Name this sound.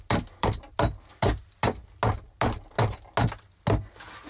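axe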